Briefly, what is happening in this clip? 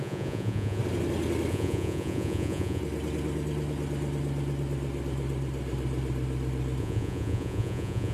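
Dodge Challenger SRT Demon 170's supercharged 6.2-litre HEMI V8 being push-button started.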